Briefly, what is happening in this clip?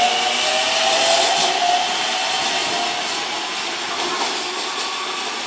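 Aichi Loop Railway 2000 series electric multiple unit pulling away and accelerating: its motor whine climbs in pitch over the rumble of wheels on rail, fading as the train draws off.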